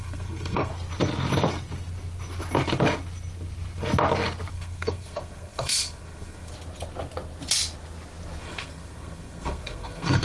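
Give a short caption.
Scattered metallic clinks, knocks and scrapes from handling a motorcycle exhaust baffle and its metal parts while fitting the baffle into the silencer can.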